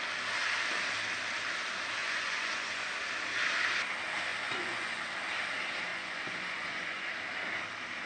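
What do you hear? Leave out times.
Raw chicken pieces sizzling in hot oil with shallots, dried red chillies and garlic in a stainless-steel kadai. The sizzle is steady, with brief swells as a wooden spatula stirs and turns them.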